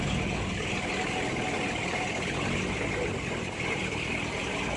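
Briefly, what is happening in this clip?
Inboard engine of a classic wooden runabout running steadily while underway, with rushing wind and water noise.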